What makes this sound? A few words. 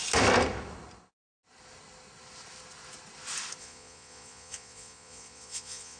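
door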